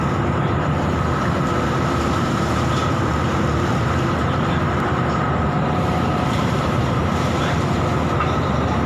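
Offshore tug's engines running steadily under tow load: a loud, even machinery drone with a constant hum through it.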